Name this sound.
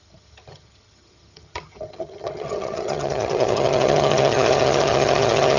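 sewing machine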